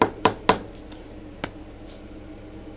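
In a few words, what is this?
knocking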